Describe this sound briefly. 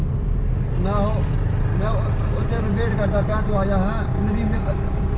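Steady engine and road rumble inside a moving car's cabin.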